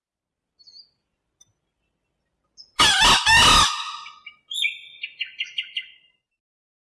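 Male green junglefowl crowing: one loud, hoarse two-part call about three seconds in, followed by a quick run of short notes that fades out. A faint chirp comes about a second in.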